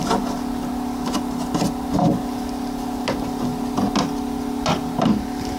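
Small egg incubator humming steadily while it runs, with a series of irregular light knocks and clicks as hands work inside its tray and lift out a plastic water dish.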